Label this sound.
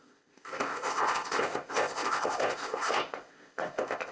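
toothbrush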